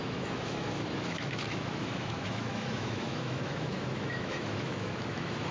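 Steady street traffic noise, an even hum that does not rise or fall, with a few light clicks about one and a half seconds in.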